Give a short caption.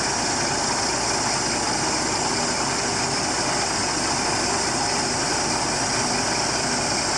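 Scania R480 truck's inline-six diesel engine idling steadily.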